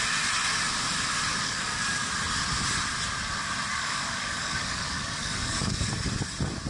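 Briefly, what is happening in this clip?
Eurocopter EC135 air-ambulance helicopter running on the ground with its rotor turning: a steady turbine hiss and rotor noise.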